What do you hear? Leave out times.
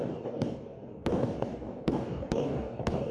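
Devil's Dynamite DD5002 'Take My Load' 49-shot fireworks cake firing.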